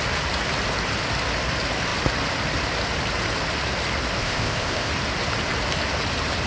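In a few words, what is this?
river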